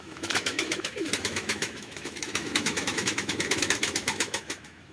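Domestic pigeons cooing low in a flock, over a rapid run of sharp clicks that starts about half a second in and stops near the end.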